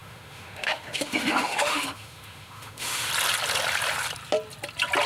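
Water splashing and sloshing in a plastic basin as bell peppers are washed, then a steady pour of water from a plastic scoop onto them starting about three seconds in, with a few sharp knocks near the end.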